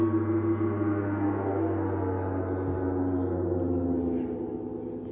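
A large flat gong, its lower edge in a glass water tank, ringing on after a soft-mallet strike, many tones at once slowly dying away. The deep hum drops out about four seconds in, and the ring cuts off suddenly at the end.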